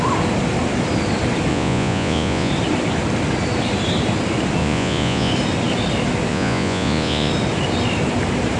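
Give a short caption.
Bird calls over a steady rushing noise. Many short, high chirps are scattered throughout, and a few brief, lower single calls come now and then from the flamingo flock and small birds around the pond.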